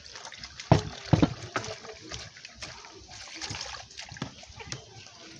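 Water poured from a plastic dipper over spinach and scent leaves in a glass bowl, splashing and sloshing as hands wash the leaves. Short knocks and clatter run through it, the loudest two about a second in.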